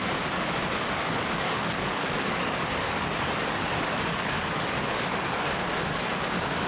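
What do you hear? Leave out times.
Waterfall pouring down a rock face into a churning plunge pool: a loud, steady rush of falling water.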